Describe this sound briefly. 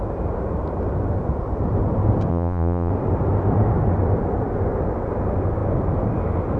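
Airport ambience.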